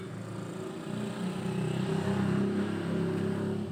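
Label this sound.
scooter engine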